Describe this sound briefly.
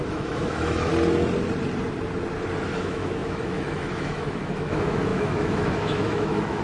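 Fuso self-loader truck's diesel engine running steadily under way, heard from inside the cab with road noise.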